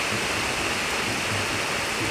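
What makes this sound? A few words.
water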